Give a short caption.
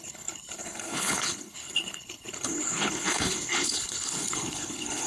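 1/10-scale Axial SCX10 RC rock crawler with a Novak Ballistic 18.5-turn brushless motor crawling over boulders: a faint steady high whine of the electric drive that swells and fades with the throttle, with scattered knocks, clicks and scrapes of tyres and chassis against rock.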